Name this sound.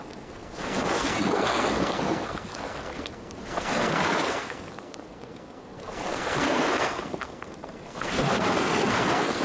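waves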